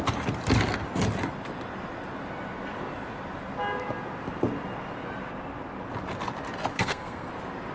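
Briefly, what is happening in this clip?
Hard plastic toys handled and knocked together, giving clusters of sharp clicks and clacks.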